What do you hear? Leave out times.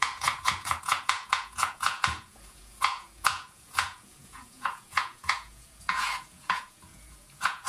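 Chef's knife chopping red onion.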